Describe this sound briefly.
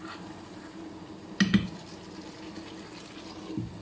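A utensil stirring and scraping spaghetti in sauce in a nonstick frying pan, with repeated clicks of the utensil against the pan and a steady low hum underneath.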